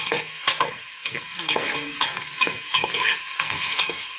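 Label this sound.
frying food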